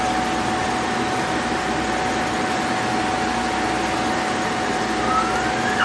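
Steady machine-like drone with a constant high whine over it. Near the end, a short rising squeak.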